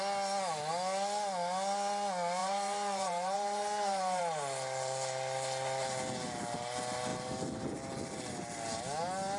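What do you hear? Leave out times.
Two-stroke chainsaw cutting into a thick eucalyptus trunk.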